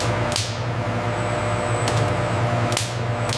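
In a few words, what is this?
industrial mixer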